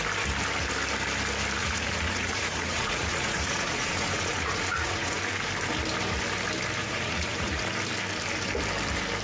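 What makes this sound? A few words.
frying oil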